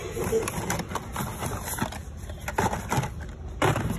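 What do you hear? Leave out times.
Hot Wheels blister-card packages clacking and rustling against one another and the cardboard box as a hand rifles through them, with irregular sharp clicks.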